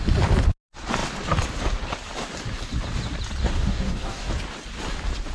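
Footsteps through dry grass and dirt on a slope: irregular rustling, crunching steps with low thumps, starting about a second in after a brief silence.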